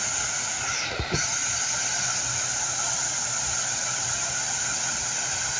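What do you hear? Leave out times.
Water splashing steadily from a large tiered stone fountain, a constant even rush of falling water.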